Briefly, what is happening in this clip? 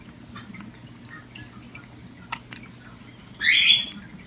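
Hard plastic Fashems toy capsule being twisted and pried by hand: it is stuck and won't open, giving scattered sharp plastic clicks and a couple of short scraping hisses.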